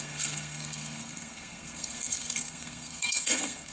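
A metal socket wrench clinking against the bolts of a scooter's cam chain tensioner as it is being loosened: a few light clicks, then a louder cluster of metallic clinks near the end.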